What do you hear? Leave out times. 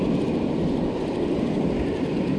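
Steady wind noise on the microphone mixed with the wash of ocean surf.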